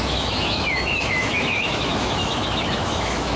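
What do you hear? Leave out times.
A chorus of tropical forest birds chirping and singing in many short, overlapping calls over a steady background hiss.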